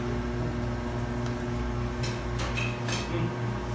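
A steady low machine hum, with a few short clinks and knocks of metal utensils between about two and three seconds in.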